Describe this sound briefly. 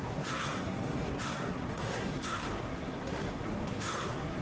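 Metal spatulas scraping and tapping on the frozen steel plate of a rolled-ice-cream pan as the ice cream is spread thin.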